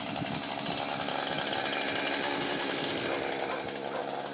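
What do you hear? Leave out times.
Chainsaw running, idling in between three throttle-ups.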